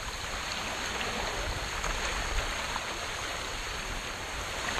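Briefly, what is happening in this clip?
Calm sea water lapping and washing along the sandy shore, a steady even wash with a light wind.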